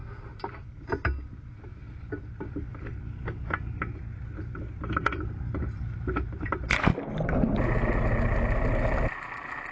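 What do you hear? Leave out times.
Knocks and wind rumble as a GoPro-mounted CTD instrument is handled on a boat deck.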